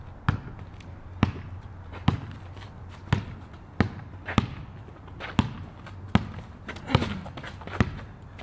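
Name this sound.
basketball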